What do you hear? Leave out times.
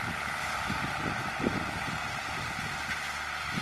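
New Holland 7840 tractor's diesel engine running steadily under load as it pulls an 18-disc plough through dry, hard soil.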